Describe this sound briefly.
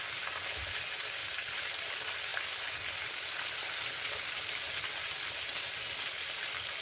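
Hake steaks sizzling steadily in hot oil in a frying pan, an even crackling hiss.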